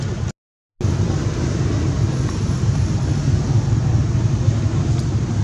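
Steady low rumbling background noise with no clear events, broken by a half-second drop to dead silence about half a second in.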